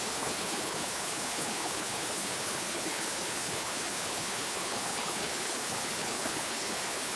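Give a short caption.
Steady, unbroken rush of water, even and unchanging throughout.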